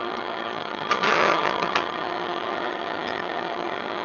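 Soft-face mallet knocking the cast iron drill press table to nudge it into alignment under a dial indicator, over the steady hum of the running boring mill. The louder knock, with a short rattle after it, comes about a second in, and a sharper knock follows at about two seconds.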